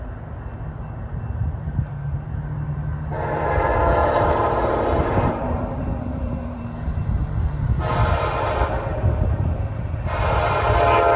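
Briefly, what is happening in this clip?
Union Pacific diesel locomotive sounding its multi-note air horn as it approaches: three blasts, the last one the longest, typical of a grade-crossing warning.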